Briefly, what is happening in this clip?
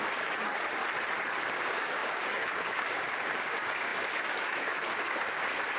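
Audience giving a long, steady round of applause.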